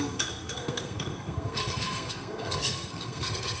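Wire whisk clinking and scraping against a saucepan. It stirs egg yolks, lemon juice and zest over low heat to thicken them into a lemon cream. The stirring grows busier about halfway through.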